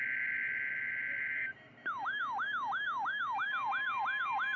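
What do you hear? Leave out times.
Weather radio receiving a NOAA Weather Radio required weekly test.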